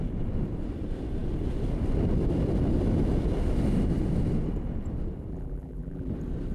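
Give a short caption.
Wind rushing over the camera microphone in flight under a tandem paraglider.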